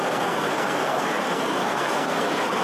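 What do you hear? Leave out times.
A shallow rocky stream rushing over stones, a steady, even rush of water.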